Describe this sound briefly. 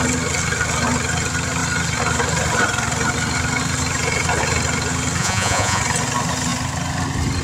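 PowerSmart gas push mower with a horizontal-shaft engine running steadily under load as it cuts tall weeds.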